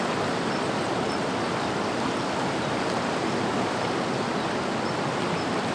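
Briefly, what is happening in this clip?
River water rushing steadily, an even, unbroken sound of flowing water.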